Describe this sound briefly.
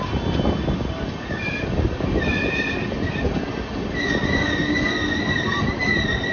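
Passenger train rolling slowly into a station platform: a rumble of wheels on the track under high, steady squealing as it brakes.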